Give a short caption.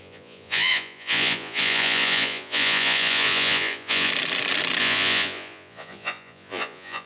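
Cordless impact wrench hammering in four bursts.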